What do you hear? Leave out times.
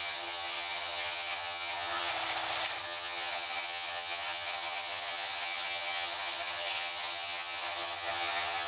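Sawmill band saw running and ripping a timber board, a steady high-pitched hiss of the blade in the wood over the hum of the machine.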